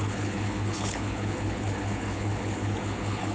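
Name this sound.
paper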